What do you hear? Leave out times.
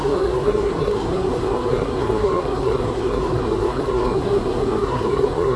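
EK-XRES 140 Revo D5 PWM water-cooling pump running at full speed (100% PWM, about 4,800 RPM): a steady whir with a constant mid-pitched tone over a hiss of air, with the PC's case fans spinning at 40% underneath.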